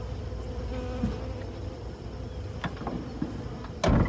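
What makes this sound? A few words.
honey bee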